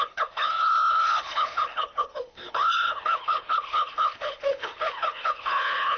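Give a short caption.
Tickle Me Elmo TMX toy laughing hard in its high-pitched recorded Elmo voice, in rapid choppy bursts.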